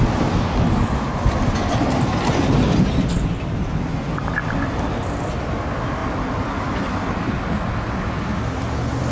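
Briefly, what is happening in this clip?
Steady road-traffic and vehicle rumble mixed with the low engine drone of an approaching Long Island Rail Road diesel train.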